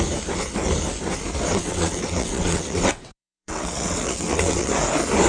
Sound effects > Objects / House appliances
Pencil scribble long
Pencil scribbles/draws/writes/strokes for a long amount of time.